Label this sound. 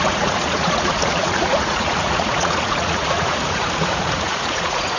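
stream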